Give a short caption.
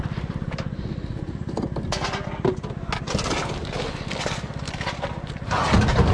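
A vehicle engine idling steadily.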